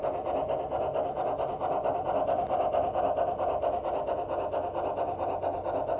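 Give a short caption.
Soundtraxx Tsunami sound decoder in a Bachmann G-scale Climax geared steam locomotive model, playing the steam exhaust chuff through the model's small speaker as it runs, a rapid, even beat.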